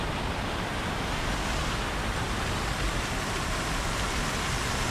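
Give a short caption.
Steady splashing of fountain jets falling into a shallow reflecting pool, an even rushing noise, with a low city rumble beneath.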